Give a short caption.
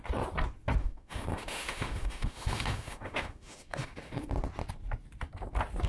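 Paper pages of a book being turned quickly one after another: a run of short papery swishes and flaps, some louder than others.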